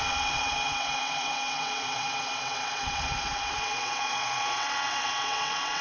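TACKLIFE RTD02DC cordless 8 V mini rotary tool spinning up at the start, then running at a steady high speed with a high whine while its bit polishes the jaw of a steel wrench.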